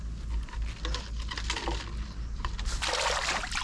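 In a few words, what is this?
water splashing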